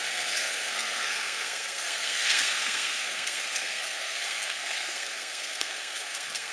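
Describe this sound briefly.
Heavy downpour: a steady hiss of rain with many close drops ticking.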